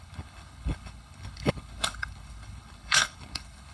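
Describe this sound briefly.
Close-up handling sounds: glossy slime squished and popping under the fingers.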